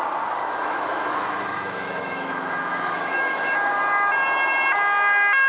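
Dutch police car's siren approaching over steady motorway traffic noise, growing louder and switching back and forth between two pitches about every half second. Near the end the pitch dips as the car passes.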